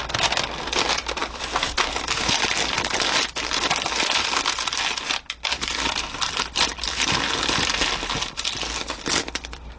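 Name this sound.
paper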